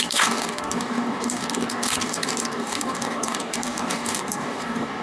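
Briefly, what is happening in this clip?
Foil booster-pack wrapper of a 1996 Magic: The Gathering Alliances pack crinkling and crackling as it is torn open and the cards are pulled out.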